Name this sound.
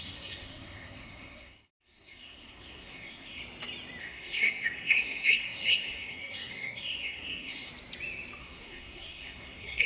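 birds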